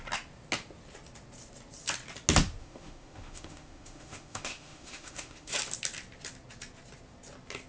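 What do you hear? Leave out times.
Trading cards being handled and slid into plastic card sleeves.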